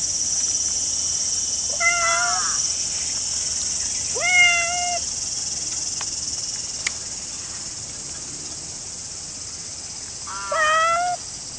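A cat meowing four times, each meow short, under a second, with the last near the end. A steady high-pitched insect drone runs underneath.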